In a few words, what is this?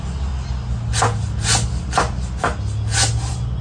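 chopping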